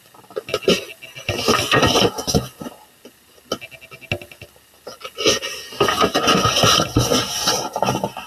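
Paper rustling as the pages of a paperback picture book are turned by hand, in two bouts: a short one about one and a half seconds in and a longer one near the end.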